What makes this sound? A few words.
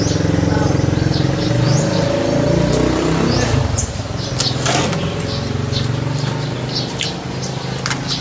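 vehicle engine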